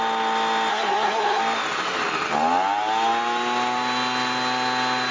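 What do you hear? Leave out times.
Echo PB300E backpack leaf blower's two-stroke engine starting after a carburetor rebuild: a few short bursts.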